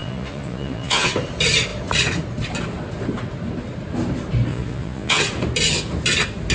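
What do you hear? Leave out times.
Metal wok ladle knocking and scraping against a large iron wok in repeated bursts of quick clanks as fried rice is scooped out and piled onto a platter, over a steady low rumble.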